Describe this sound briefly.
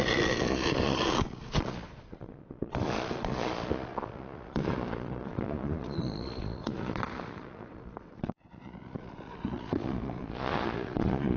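Fireworks going off.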